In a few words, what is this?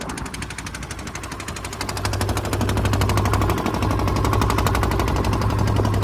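boat engine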